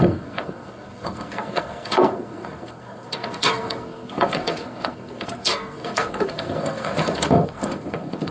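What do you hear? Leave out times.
Hands handling objects at close range.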